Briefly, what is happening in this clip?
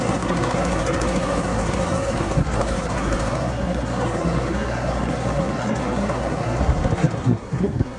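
John Deere 590D excavator's four-cylinder turbo diesel engine running steadily with a steady high whine, as the boom, stick and bucket are moved.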